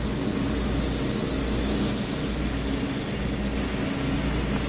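Steady mechanical hum and hiss of a break room's machinery, such as the refrigerated drink coolers and ventilation running, with a low rumble underneath that briefly drops out about once a second.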